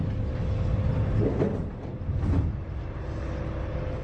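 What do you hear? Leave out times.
Inside a Santiago Metro Line 5 car as the train stands at a station and its doors slide open.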